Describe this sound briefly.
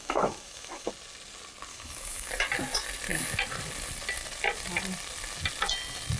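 Diced onions scraped off a wooden cutting board into a pot of hot olive oil, with knocks and scrapes of the board against the pot.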